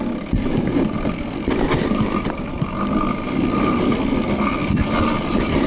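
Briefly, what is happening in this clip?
Motorized bicycle rolling and being pedaled over grass and driveway, its two-stroke engine not yet running: a low rumble of tyres and drivetrain with a handful of sharp clunks and knocks from the frame and chain.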